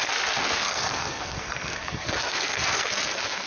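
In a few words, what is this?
waves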